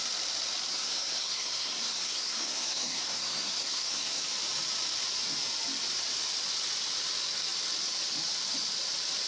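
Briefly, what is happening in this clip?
Steady loud hissing machinery noise from a mop head sewing machine workshop.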